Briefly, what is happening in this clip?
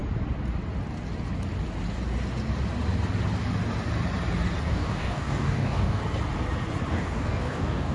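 MTA city transit buses running close by.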